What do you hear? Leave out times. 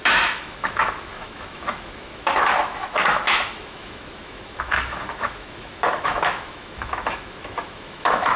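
Small blocks being picked up and dropped one after another into the cut-out slots of a formboard: a string of sharp clicks and knocks at an uneven pace, often several in quick succession.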